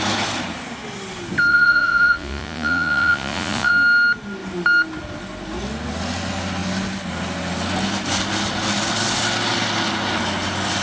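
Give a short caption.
Cat 966G Series II wheel loader's diesel engine revving up and down as it pushes into a dirt pile, lifts its bucket and backs away.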